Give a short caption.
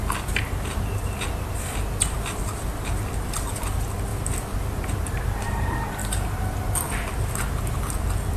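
A person chewing a mouthful of nasi uduk, heard close up: faint irregular crunches and small wet mouth clicks over a low hum.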